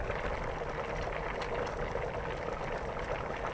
Sound effects > Objects / House appliances
Just beans boiling in the stove in a pot. Recorded with Zoom H2.